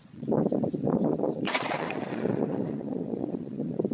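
A single shot from a 9mm Smith & Wesson SD9VE pistol about one and a half seconds in, with a short ringing tail. A loud, rough low rumbling noise sets in just before the shot and carries on under it.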